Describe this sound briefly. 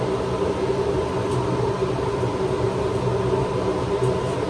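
Steady mechanical hum with a constant low drone, from equipment running in a mobile dog-grooming van, with a few faint ticks over it.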